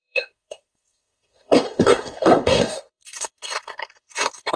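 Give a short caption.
A few scattered clinks of steel armour plate being handled and set down.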